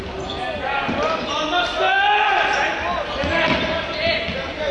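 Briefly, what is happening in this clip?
Players calling out and running on the wooden floor of an indoor sports hall during an ultimate frisbee game, with the calls and footfalls echoing around the hall.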